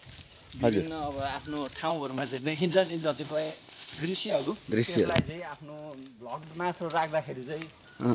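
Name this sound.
insects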